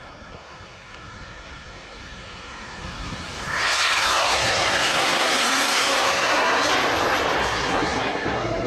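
Jet turbine of a giant-scale Yakovlev Yak-130 RC model jet at full power for take-off and climb-out: a whooshing, whining rush that builds as it rolls. It turns sharply louder, with a high whistle, about four seconds in, and fades again as the model climbs away.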